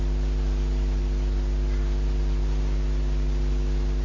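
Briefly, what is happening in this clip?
Steady electrical hum with several buzzing overtones over a constant hiss, with no other sound: mains hum and noise in the recording chain.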